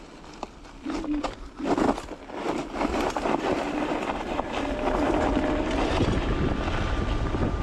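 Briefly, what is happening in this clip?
A Kaabo GTR electric scooter speeds downhill.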